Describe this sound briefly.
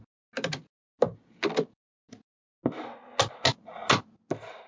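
Small magnetic balls clicking and snapping together in quick runs of sharp clicks, with pauses and faint rustling between.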